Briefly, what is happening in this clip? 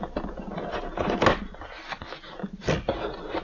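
A cardboard toy box being opened by hand.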